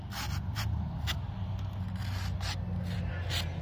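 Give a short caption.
Hand-forged kukri blade slicing into thin cardboard in a string of short cuts, a test of the edge after chopping through bone: the edge has not rolled. A steady low hum runs underneath.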